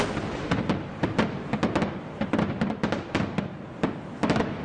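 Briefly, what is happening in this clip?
Aerial firework shells bursting: a few scattered bangs.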